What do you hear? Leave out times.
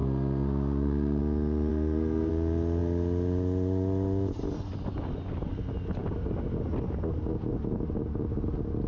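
Bridgeported Mazda 13B-REW rotary engine running under way, heard from the open cockpit.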